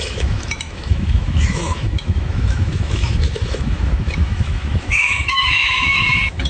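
A rooster crowing once, a single call of about a second and a half starting about five seconds in, over a steady low rumble.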